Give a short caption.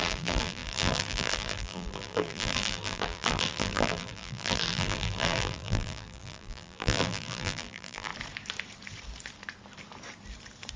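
Clear plastic film crinkling and crackling as a cat pushes its head through it and claws at it. The noise comes in irregular spells.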